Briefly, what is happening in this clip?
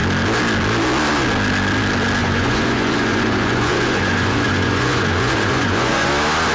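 Small four-stroke off-road engine, new and in its running-in hours, revving up and down over and over as the vehicle rides a rough grassy track. It is loud throughout, with a steady high-pitched whine over it.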